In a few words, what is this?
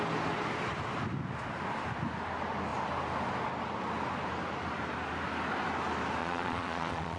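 traffic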